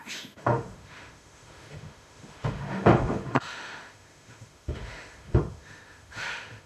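Several knocks and thumps with rustling in between as a person gets up off the floor and handles a clear plastic chair. The sharpest knocks fall a little over two and a half seconds in.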